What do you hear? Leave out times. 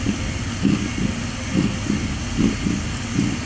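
Domestic cat purring: a steady low rumble that swells and fades in quick, uneven pulses, from a mother cat nursing her kittens.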